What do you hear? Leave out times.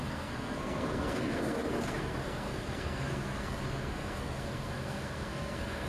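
Inside a Mid-American traction elevator car.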